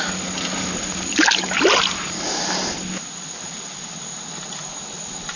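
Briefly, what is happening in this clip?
Steady high-pitched drone of insects, with a few short clicks and knocks from handling the fishing gear.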